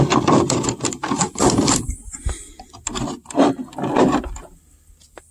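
Handling noise: a series of irregular clicks and rustles as a hard plastic RC car body shell is lifted and turned by hand, fading out about four and a half seconds in.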